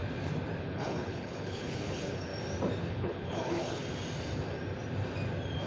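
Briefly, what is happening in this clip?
Passenger train running, heard from inside the carriage: a steady rumble of wheels on rails.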